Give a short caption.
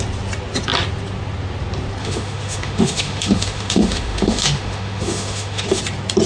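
Tarot cards being gathered up and stacked on a tabletop.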